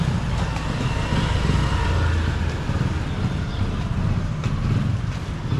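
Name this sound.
motorcycle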